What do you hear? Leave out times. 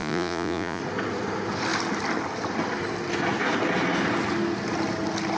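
Paddle strokes splashing and water sloshing around a surfski, with wind on the microphone.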